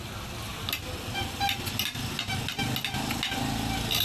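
Close-up eating sounds: sticky mouth clicks and lip smacks of chewing chicken feet adobo, with a spoon clinking on a plate.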